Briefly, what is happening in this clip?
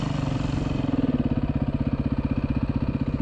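Dirt bike engine running under way, its pitch shifting with the throttle.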